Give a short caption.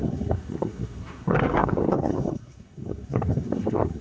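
Close rustling and scraping of rope and clothing against the microphone.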